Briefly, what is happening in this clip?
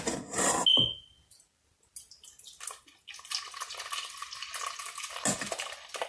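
A mesh strainer clatters onto a stainless steel bowl with a short metallic ring.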